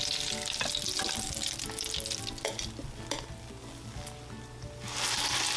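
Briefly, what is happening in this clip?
Egg-coated dried fish frying in hot oil in a skillet.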